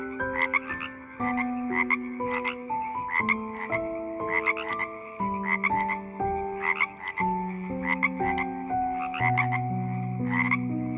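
A frog croaking repeatedly, in short runs of pulsed croaks about once or twice a second.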